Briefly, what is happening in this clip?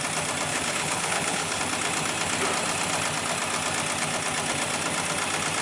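Hightex 7273PLK heavy-duty pattern sewing machine stitching a pattern into sling webbing, its needle and barrel shuttle hook running with a fast, even rhythm of strokes at a steady level.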